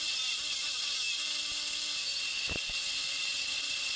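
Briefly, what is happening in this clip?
Homemade wood lathe running with a steady motor hum while a chisel cuts a spinning wooden spindle, giving a continuous high hiss. Scattered sharp clicks.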